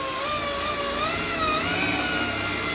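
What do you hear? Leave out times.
Corded electric drill boring a pilot hole into a broken trailing-arm stud in a car frame.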